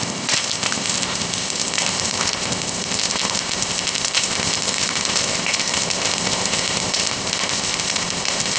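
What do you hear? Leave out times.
Wood fire crackling steadily, with irregular sharp pops and snaps over a low hiss of burning embers; a few pops stand out louder than the rest.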